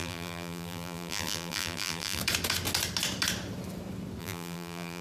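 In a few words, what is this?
vegetable peeler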